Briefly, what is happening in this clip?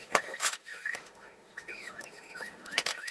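Hand screwdriver driving small screws into the sheet-metal cover of a switching power supply: many sharp metal clicks and short squeaks from the turning screws, over a faint steady hum.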